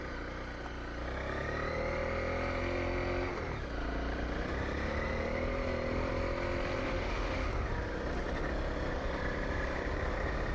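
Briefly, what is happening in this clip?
Honda CRF250L single-cylinder motorcycle engine under way through a sandy dry-riverbed crossing, over a steady low rumble.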